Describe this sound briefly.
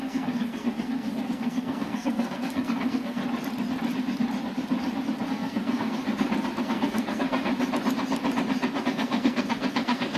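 Model railway train running along its track, heard from a camera riding on one of its wagons: a steady hum with fine ticking from the wheels over the rails.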